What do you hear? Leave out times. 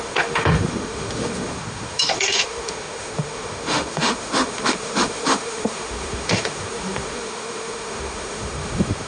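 Honeybees buzzing in a steady hum over an open Langstroth hive box. Sharp knocks and scrapes come through it as the mat covering the frames is lifted off.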